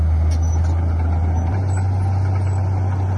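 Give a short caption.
Heavy diesel earthmoving machinery running hard, a deep steady engine drone whose note drops and picks up again several times, with a few faint knocks.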